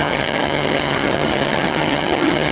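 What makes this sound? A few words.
freight train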